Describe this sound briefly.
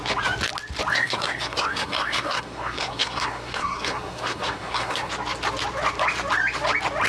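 Guinea pig crunching on a raw carrot close to the microphone.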